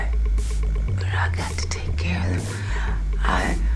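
A person whispering in short, breathy phrases, too soft for words to be made out, over a steady low hum.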